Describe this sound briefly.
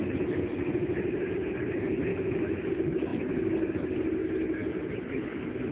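A car driving at road speed, heard from inside the cabin: a steady drone of engine and tyre noise.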